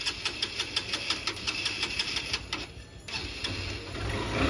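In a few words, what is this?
motorcycle engine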